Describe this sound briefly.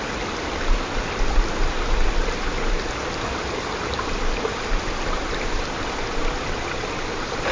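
Small mountain stream running steadily.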